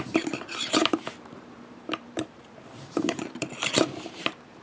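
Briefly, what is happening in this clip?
Metal cleaning rod with a cloth patch being pushed in and out of a revolver's cylinder chambers: metal scraping and clicking against the cylinder.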